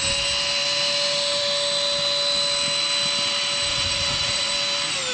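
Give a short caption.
SilverCrest SHAZ 22.2 C3 cordless stick vacuum's motor, used as a handheld, finishing its spin-up with a rising whine over the rush of air.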